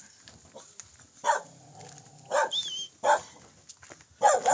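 A dog barking several times in short, sharp barks, the last ones coming in a quick cluster near the end.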